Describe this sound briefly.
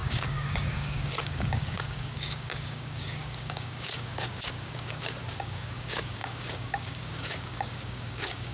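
Bark River Bravo 1.5 knife, A2-steel blade, shaving down a wooden bow-drill spindle.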